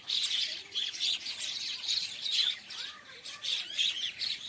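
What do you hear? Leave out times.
A large flock of mynas calling all at once: continuous overlapping chattering and squawking that swells and dips.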